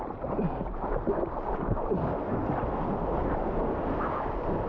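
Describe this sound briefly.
Water rushing and splashing against a surfboard moving through small surf, heard close up from a camera mounted on the board, with wind buffeting the microphone.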